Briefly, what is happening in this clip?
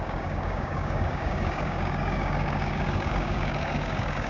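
Case 930 tractor's six-cylinder diesel engine running steadily.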